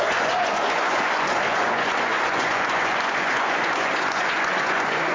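Crowd of spectators clapping steadily, with a brief shout or two near the start.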